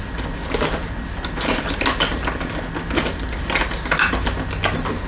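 Makeup compacts and cases clicking and clattering against each other as they are rummaged through in a basket: a scattered run of light taps and knocks, busiest about one and a half seconds in and again about three and a half seconds in.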